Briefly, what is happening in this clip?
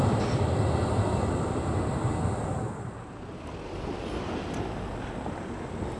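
Škoda 15T ForCity low-floor trams running on street tracks: a steady rumble of wheels on rail and traction drive that swells and fades as trams pull away, approach and pass.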